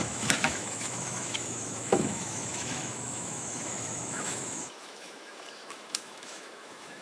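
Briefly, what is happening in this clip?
Insects droning steadily at a high pitch.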